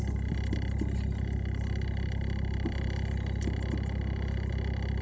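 Car engine idling while the car stands still, heard from inside the cabin as a steady low hum.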